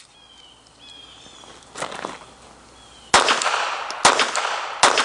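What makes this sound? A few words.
pistol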